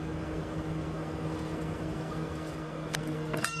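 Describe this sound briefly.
Steady machine hum with a strong low tone, broken by several sharp clanks and knocks from a metal pizza pan being handled and a rocker blade cutting a pizza on a wooden board.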